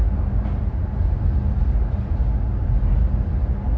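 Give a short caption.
Ocean Express funicular car running uphill through its tunnel, heard from inside the cabin as a steady low rumble.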